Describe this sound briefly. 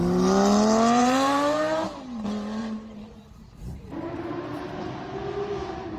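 Supercar engines accelerating hard past the crowd. The engine notes climb in pitch again and again as the cars pull up through the gears.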